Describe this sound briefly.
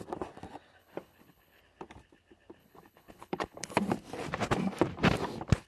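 Handling noise from a phone.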